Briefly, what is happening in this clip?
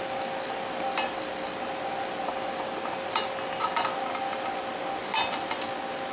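Stainless steel milk jug clinking and ringing as an Indian ringneck parakeet's beak taps and knocks against it.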